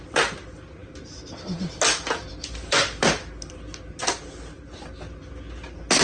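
Mahjong tiles clacking down on the table as they are played, about six sharp, separate clacks at uneven intervals, the loudest two close together about three seconds in.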